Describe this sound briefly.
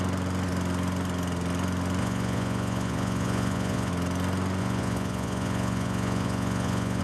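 Toro Personal Pace mower's single-cylinder four-stroke engine, pull-started.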